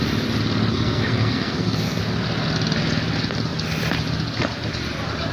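Motorbike engine running with a steady low hum, with three sharp clicks about midway.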